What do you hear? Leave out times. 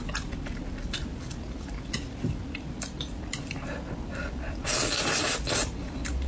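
Eating with utensils: many small clinks and taps of cutlery against a bowl or plate.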